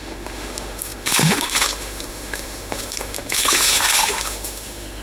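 Two splashes in shallow pond water about two seconds apart, as a carp and a crucian carp are let go and swim off.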